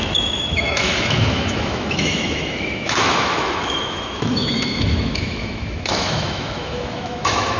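Badminton rackets striking shuttlecocks in rallies, four sharp smacks a couple of seconds apart, with short high squeaks of shoes on the court mat between them.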